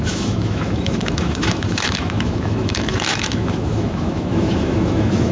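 Plastic pasta bag crinkling as it is taken off the shelf and dropped into a plastic shopping trolley: a few sharp crackles, the loudest about one and a half and two and a half seconds in, over a steady low hum of the shop.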